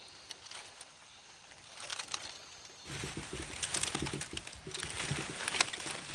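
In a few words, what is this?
kindling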